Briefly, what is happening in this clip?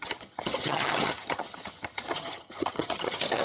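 Packaging rustling and crinkling as hands rummage in an opened parcel.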